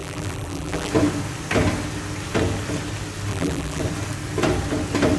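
Wooden spoon stirring chopped raw pork and pork intestines in a nonstick frying pan, a short scrape with each of several irregular strokes, over a steady low hum.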